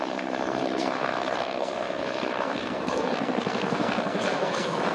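Bell AH-1 Cobra helicopter making a display pass, its two-bladed main rotor beating in a rapid, even chop over the engine's steady tone, the chop growing stronger after about a second and a half.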